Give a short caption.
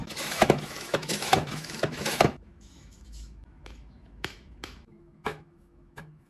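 Kitchen food-prep sounds: a cleaver chopping peeled pineapple on a cutting board in a string of knocks, among clinks of glass and utensils and a few short rustling or pouring stretches.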